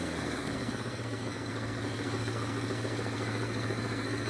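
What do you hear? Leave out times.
Vintage Honda inline-four motorcycle engine running steadily at a fast idle during carburetor synchronization, its speed being turned back up toward the 2,000 rpm reference after a sync-screw adjustment made it drop.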